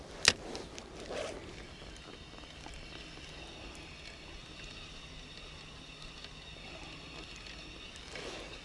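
A sharp click about half a second in, with a few lighter knocks just after it, then the faint, steady whir of a spinning reel being wound in as a lure is retrieved.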